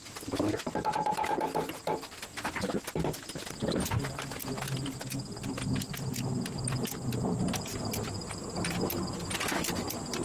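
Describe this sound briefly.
Irregular metallic clicks, clinks and knocks of hand tools and parts at work on a Jaguar 2.4-litre twin-cam straight-six engine during reassembly.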